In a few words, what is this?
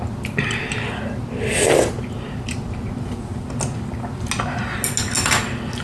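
eating noodles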